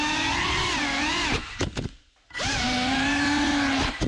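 GEPRC Cinelog 35 cinewhoop FPV drone's motors and ducted props whining, the pitch wavering with throttle. About a second and a half in the whine chops out with a few sharp blips, then spools back up and cuts out again near the end.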